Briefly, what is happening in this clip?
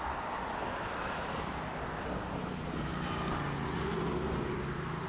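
Steady road traffic from the multi-lane road beside the trail, cars swelling and fading as they pass, over wind rumble on the chest-mounted camera's microphone as the bike rides along.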